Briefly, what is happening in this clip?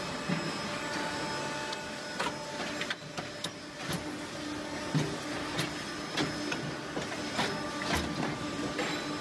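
Automatic chain-making machine running: a steady mechanical hum with frequent, irregular metallic clicks and knocks as links are bent and formed.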